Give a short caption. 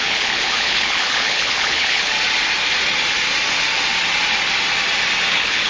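Sawmill band saw running and cutting lengthwise through a large hardwood log on a rail carriage: a steady, even rush of blade-and-motor noise with a faint steady hum underneath.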